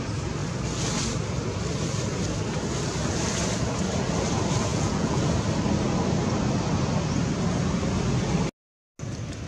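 Steady wind noise buffeting the microphone outdoors, cut off to silence for about half a second near the end.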